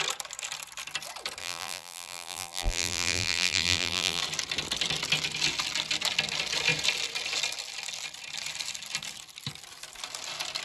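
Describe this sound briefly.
Sleet and wet snow pattering against a window pane, a dense crackle of many small ticks.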